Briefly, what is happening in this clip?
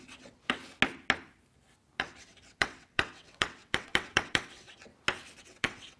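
Chalk tapping and scratching on a blackboard as block capitals are printed.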